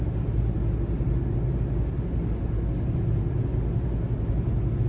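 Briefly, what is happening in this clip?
Steady low rumble of a car driving, heard from inside the cabin: engine and tyre noise on wet pavement.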